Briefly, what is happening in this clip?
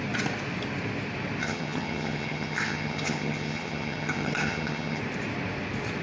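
A handful of light, sharp clinks and taps of kitchenware against a stainless steel mixing bowl, as flour is tipped in from a plastic measuring cup, over a steady faint hiss.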